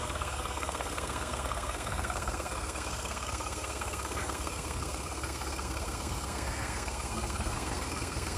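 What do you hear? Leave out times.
A New Holland tractor's diesel engine idling with a steady low rumble.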